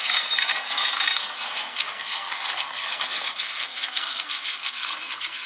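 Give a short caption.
Gold-plated 0 Series Shinkansen Plarail toy train running at low speed on plastic track: its battery motor car's gearing and wheels make a dense, steady rattle of fine clicks.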